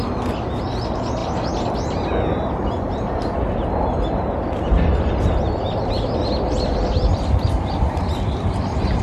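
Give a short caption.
Small birds chirping and calling over and over, over a steady low background rush.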